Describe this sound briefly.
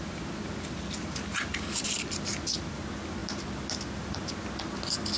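A thin metal tool scraping and prying pressed eyeshadow out of a plastic compact, with sharp ticks as it strikes the pan and short scratchy crumbling as chunks break loose.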